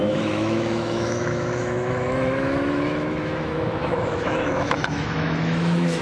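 Second-generation Acura NSX's twin-turbo V6 accelerating past and pulling away, its engine note rising in pitch. Near the end another car's engine comes in louder with a steady low tone.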